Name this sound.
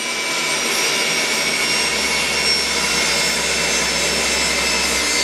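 table saw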